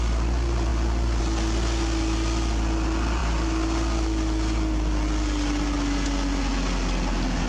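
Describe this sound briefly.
Isuzu ELF dump truck's diesel engine running under way, heard from inside the cab with a heavy low rumble.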